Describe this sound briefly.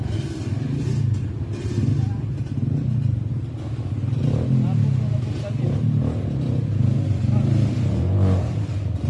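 Dirt bike engine running at varying revs.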